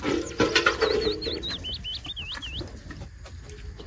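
A small bird chirping a quick run of about ten high notes, each dipping and rising in pitch, just after a short low call near the start.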